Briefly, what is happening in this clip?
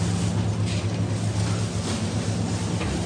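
Metal shopping cart rolling through a supermarket aisle, its wire basket rattling and clicking, over a steady low hum of the store's refrigerated display cases.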